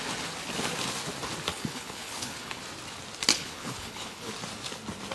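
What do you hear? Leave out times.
Dry fallen leaves crunching and rustling as a deer carcass is dragged over them by rope and hunters trudge through the leaf litter. The sound fades as they move away.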